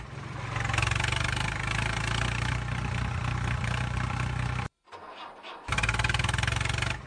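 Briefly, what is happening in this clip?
Tractor engine running with a fast, steady beat.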